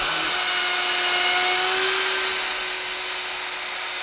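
Festool plunge router running at full speed and cutting a round recess into paulownia wood: a steady high whine with hiss, easing a little quieter about three seconds in.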